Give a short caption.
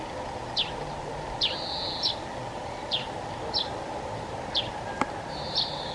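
Birds calling in spring woodland.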